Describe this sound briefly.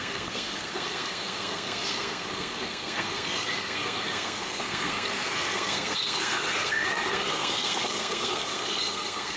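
Steady outdoor background hiss with a few short, high chirps scattered through it.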